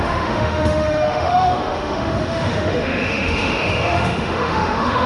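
Dodgeballs bouncing and striking on an indoor court, with a few sharp knocks, over the steady shouting and chatter of players and spectators in a large sports hall.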